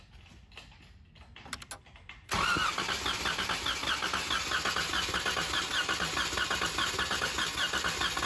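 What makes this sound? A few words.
engine cranking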